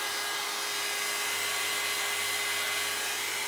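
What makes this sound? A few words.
hair dryer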